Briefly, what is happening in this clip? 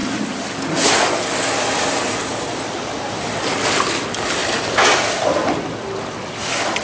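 A steel sluice gate closing against the current.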